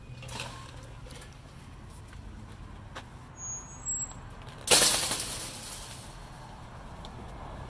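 Low street traffic hum. About five seconds in comes a sudden loud hiss that dies away over a second and a half: a truck's air brakes releasing.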